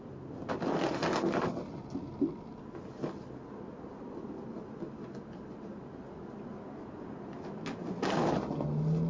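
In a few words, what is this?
newspaper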